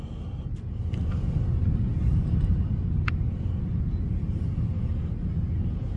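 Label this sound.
rumble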